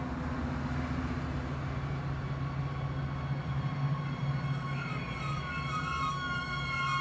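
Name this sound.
passenger train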